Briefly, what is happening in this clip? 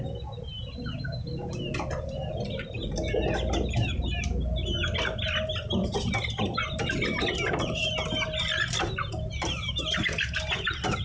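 Young chickens clucking and squawking in a bamboo coop as they are grabbed by hand, with wings flapping and many short knocks and rattles against the cage slats.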